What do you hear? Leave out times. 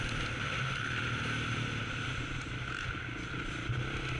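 Motocross dirt bike engine revving up and dropping back again and again as the bike is ridden hard around the track, heard from the rider's helmet camera.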